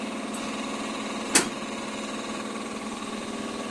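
A steady electric-motor hum, with one sharp clack about one and a half seconds in and a faint tick shortly before it.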